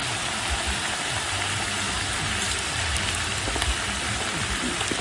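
Hot oil sizzling and bubbling hard around a whole turkey being lowered into a propane turkey-fryer pot: a steady, even sizzle. The pot is filled high, and the oil is foaming up toward the rim.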